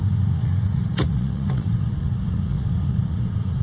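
2024 Jeep Wrangler JL's engine idling steadily, heard inside the cab. A sharp click about a second in, and a lighter one half a second later, as the radio mount's socket is fitted over the dash ball.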